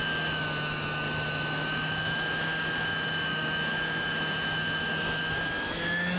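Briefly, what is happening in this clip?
Electric motor and propeller of a Stryker RC flying wing, heard from a camera on the airframe. It runs at a steady pitch.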